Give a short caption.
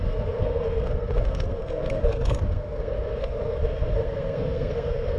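Wind rumble and road noise from riding a Brompton folding bicycle through city traffic, with a steady hum and a few brief clicks and rattles.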